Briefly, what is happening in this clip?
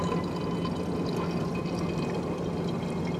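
Wine being poured slowly from a graduated cylinder into a filterability test vessel: a faint, steady trickle over a low room hum.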